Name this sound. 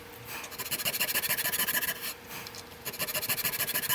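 checkering file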